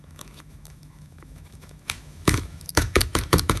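Scratching on the outer camera on the back of a Nintendo 3DS, gouging the lens: a few faint ticks, then about halfway through a quick, loud run of a dozen or so sharp scraping strokes.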